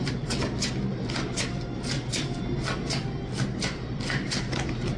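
Tarot cards being shuffled by hand, the cards clicking in an irregular run, about two or three a second.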